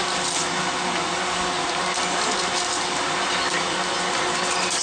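A fillet knife sawing through a baked seitan loaf, making faint, short scraping strokes every second or so. A steady low hum runs underneath.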